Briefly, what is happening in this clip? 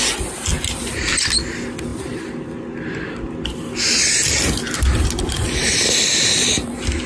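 Breathy rustling and handling noise close to the microphone, in several short spells.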